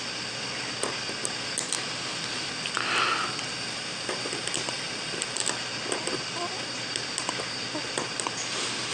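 Hardened steel pick tip, made from a hacksaw blade, scratching at the metal body of a Commando padlock in a hardness scratch test: faint, irregular ticks and scrapes, the loudest about one and a half seconds in, with the tip just beginning to dig in.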